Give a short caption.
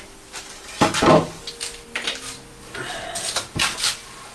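Wooden formwork boards being handled and knocked into place: irregular clunks and knocks.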